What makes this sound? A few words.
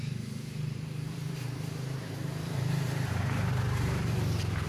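vehicle engine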